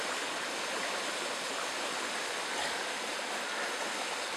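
Shallow rocky stream running over stones: a steady hiss of flowing water, with a faint steady high tone above it.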